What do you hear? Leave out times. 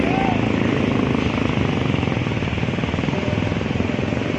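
Busy city-street ambience.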